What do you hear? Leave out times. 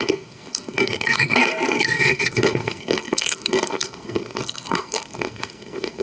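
A person chewing a mouthful of food right at the microphone.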